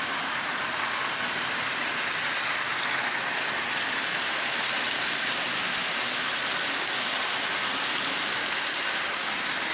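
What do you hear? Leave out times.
Marx tinplate toy train running on three-rail tubular steel track: the locomotive's electric motor whirs while the wheels rattle and clatter over the rails, a steady running noise.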